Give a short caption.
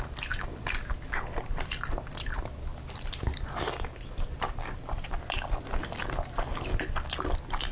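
Close-miked chewing, biting and lip-smacking as two people eat chicken and curry-soaked rice by hand, with frequent sharp mouth clicks and wet sounds of fingers mixing rice and curry.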